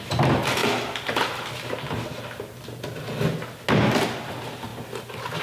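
A cardboard package being handled and opened by hand: irregular knocks and rasping cardboard noises, the loudest a sudden sharp one about four seconds in.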